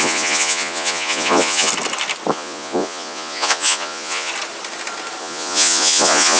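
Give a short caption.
Scattered metal clanks and knocks from setting a floor jack and cinder block under a trailer tongue.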